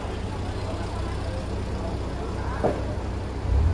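Low, steady engine rumble of an LPG-fuelled Toyota Coaster minibus idling close by, under the chatter of passers-by on a busy street; the rumble swells near the end.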